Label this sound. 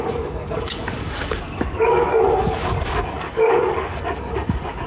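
dog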